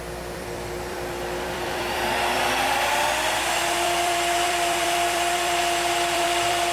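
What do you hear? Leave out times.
CNC router spindle spinning up.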